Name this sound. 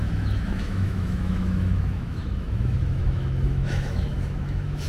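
car engine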